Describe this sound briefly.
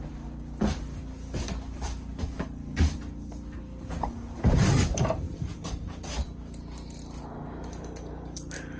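Scattered clicks, knocks and clatter of things being handled, with two short wordless vocal sounds.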